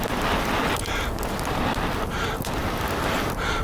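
A wood fire crackling: a few sharp, separate pops over a low background, with soft puffs of breath as a smouldering ember is blown on to melt spruce resin.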